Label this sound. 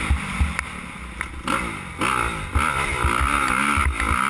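dirt bike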